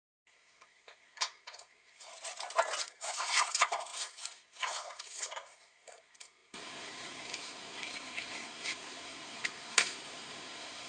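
Dry pine cones being handled and piled into a cast-iron forge firepot, rustling and knocking against each other and the iron. Then a steady background hiss, with a match struck on its box about ten seconds in.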